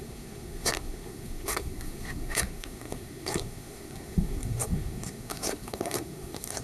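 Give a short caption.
Pink glitter slime being kneaded, pressed and poked by hand, giving an irregular run of sharp clicks, pops and crackles.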